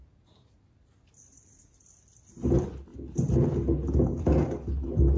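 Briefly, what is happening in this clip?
Salted eggplant slices being tossed by hand in a stainless steel bowl.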